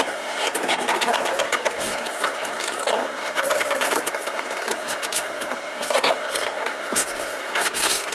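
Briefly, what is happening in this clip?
Scissors cutting through brown pattern paper: irregular snips of the blades with the paper rustling and crinkling as it is handled.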